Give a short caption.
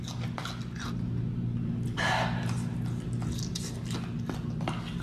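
Close-miked eating sounds of spicy fried chicken: wet chewing, finger-licking and lip smacks.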